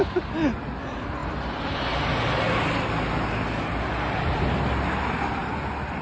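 Steady rush of wind and road traffic noise heard while riding a bicycle beside a road, growing louder about one and a half to two and a half seconds in. A few short voice sounds right at the start are the loudest part.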